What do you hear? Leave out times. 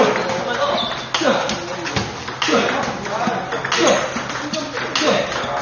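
Table tennis balls being struck with rubber paddles and bouncing on the table in a fast multiball drill, one sharp click after another, under a person talking throughout.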